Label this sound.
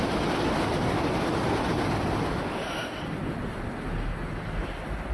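sea waves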